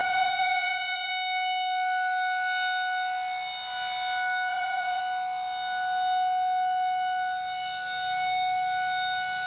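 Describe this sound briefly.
Outdoor tornado warning siren sounding a loud, steady tone.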